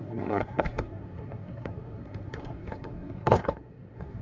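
Hard clear plastic packaging tray being handled as the pistol is worked out of it: scattered clicks, taps and crinkles, with one louder snap about three seconds in.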